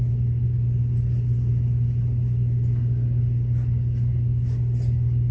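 A steady low hum, with a few faint clicks and a brief high clink a little after four and a half seconds in.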